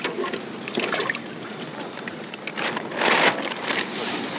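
Water sloshing and a bag rustling as bass are handled in a weigh-in tub, with a louder splash about three seconds in.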